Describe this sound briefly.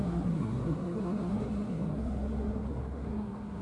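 Heavy diesel truck engines running as a Mitsubishi Fuso tractor-trailer approaches and passes at close range.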